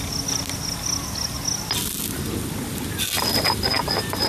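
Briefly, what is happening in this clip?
A thin stream of liquid, most likely cooking oil, poured into a large aluminium handi set over a wood fire.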